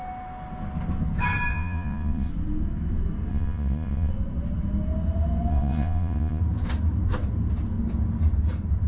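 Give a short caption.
Electric tram pulling away: a short signal tone.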